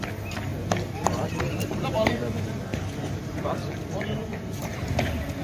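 Indistinct voices of people standing by, with a runner's footsteps slapping on asphalt as he jogs past, heard as a few irregular sharp taps.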